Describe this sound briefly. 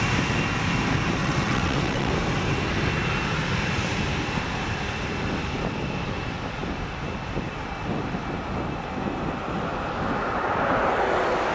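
Twin jet engines of an Aerosvit Airbus airliner spooling up for the takeoff roll.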